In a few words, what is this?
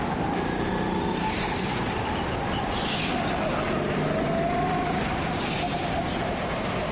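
go-kart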